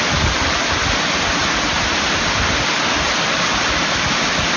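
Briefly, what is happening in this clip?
Mountain stream cascading down a rocky gorge: a steady, even rush of falling water. Several brief low thumps sound over it.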